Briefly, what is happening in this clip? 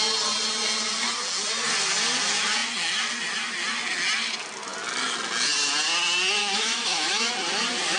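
Several small two-stroke youth motocross bikes revving hard as they pass, their engine notes repeatedly rising and falling with throttle and gear changes and overlapping one another.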